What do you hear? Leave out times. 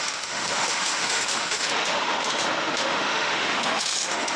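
Water from a garden hose spraying onto broad leafy vegetable plants and soil: a dense hiss of falling drops with many small ticks.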